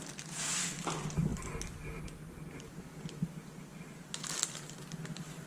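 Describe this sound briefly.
A cardboard bike box being opened and its packing handled.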